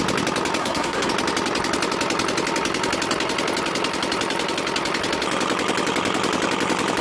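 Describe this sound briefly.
Small 12 V motor of a homemade model tractor running, driving its roller chains and a shaking sieve tray that clatters in a fast, steady rattle as it sifts pebbles out of rice.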